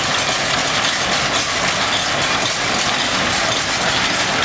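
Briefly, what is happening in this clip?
International 428 small square baler running behind a John Deere Model B tractor: a steady, dense mechanical clatter from the baler's moving parts over the tractor's two-cylinder engine running.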